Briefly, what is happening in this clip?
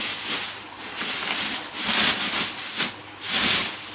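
Plastic fish-transport bags rustling and crinkling as they are handled, in irregular bursts, with a steady low hum underneath.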